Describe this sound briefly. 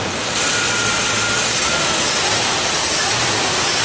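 Ford 260 cubic-inch small-block V8 running steadily at idle, with no revving.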